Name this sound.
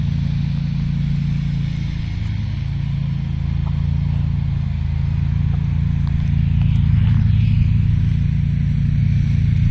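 engine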